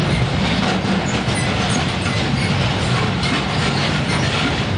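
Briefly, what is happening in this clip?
Freight train of high-sided covered wagons rolling past close by: a steady low rumble of steel wheels on the rails, with irregular clicks and knocks from the wheels running over the track.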